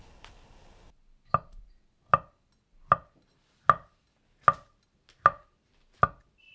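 Chef's knife slicing an avocado and striking a wooden cutting board with each cut. About one and a half seconds in, nine sharp, even knocks begin, a little under one a second.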